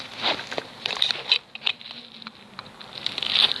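Rustling of clothes and bags being handled during packing, with a few small sharp clicks about a second in, as plastic clips or fasteners are snapped shut.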